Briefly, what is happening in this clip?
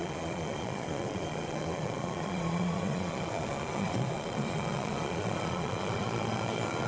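A London Underground 1992 Stock train running at speed, heard from inside the carriage: a steady rumble and rattle of wheels on the track.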